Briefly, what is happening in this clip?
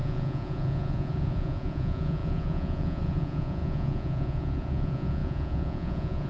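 High-pressure sewer jetter's engine and pump running steadily while the jetting hose feeds down the line.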